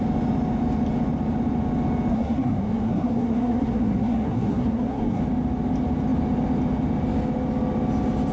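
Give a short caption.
Class 158 diesel multiple unit under way, heard from inside the coach: its underfloor diesel engine drones steadily over the running noise of the train, with a few faint clicks.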